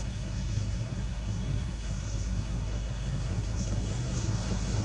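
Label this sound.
background rumble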